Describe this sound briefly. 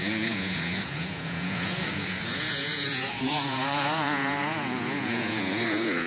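Enduro motorcycles ridden hard on a special test, engines revving up and dropping back again and again as the riders shift and brake. The sound swells and fades several times as bikes come past.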